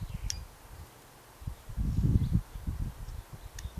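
Carving knife cutting into a small hand-held wood figure: low handling bumps, strongest about two seconds in, and two short sharp clicks, one near the start and one near the end.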